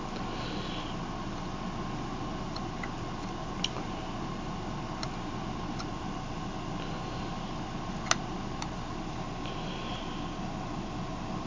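Clear plastic canopy and bricks of a brick-built model being handled, giving a few short, faint plastic clicks over a steady background hum; the sharpest click comes about seven and a half seconds in.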